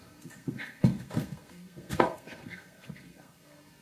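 Small dog barking: a few short, sharp barks, the loudest about a second in and another just after two seconds.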